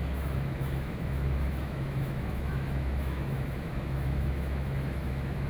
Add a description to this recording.
Standing outdoors in a building next to the noise of the air conditioner, Sony PCM D50 + Soundman OKM II